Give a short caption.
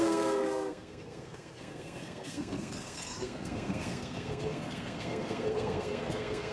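Reading & Northern 425, a Baldwin 4-6-2 steam locomotive, blowing its home-built three-chime whistle.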